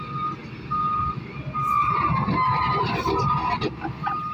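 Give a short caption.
Doosan wheeled excavator's warning alarm beeping repeatedly at one pitch, over the rumble of its engine running.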